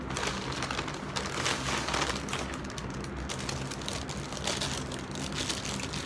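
Paper takeout bag and paper food sleeve rustling and crinkling as hands dig into the bag, pull out the sleeve and fold it open, in irregular clusters.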